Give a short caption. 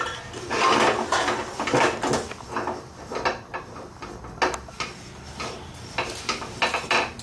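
Empty metal kadai (wok) being handled on a gas stove and wiped out by hand.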